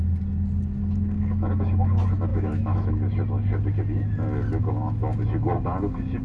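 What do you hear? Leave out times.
Airliner cabin rumble.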